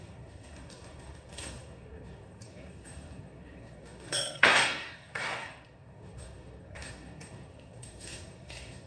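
Scattered clicks and clatter of dishes, utensils and crab shells being handled while eating. A louder cluster of knocks comes a little past halfway, over a steady low hum.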